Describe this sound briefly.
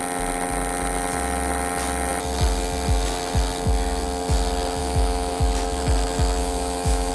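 AC TIG welder arc buzzing steadily while welding aluminum, a constant electrical hum with a fixed pitch and overtones.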